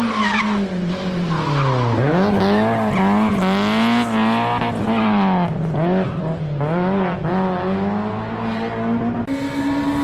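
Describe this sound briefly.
Rally car engine revving hard and falling away in quick repeated swings, with tyre squeal as the car slides through the turns.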